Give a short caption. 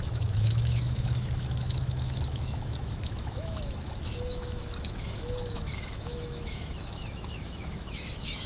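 Garden water fountain trickling and pouring steadily.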